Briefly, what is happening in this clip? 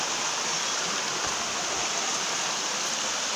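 Water of a rocky stream running over stones.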